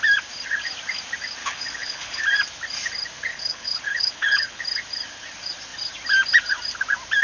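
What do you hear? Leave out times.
European bee-eaters calling, short calls coming often and at irregular intervals, over an insect chirping in a fast, even pulse.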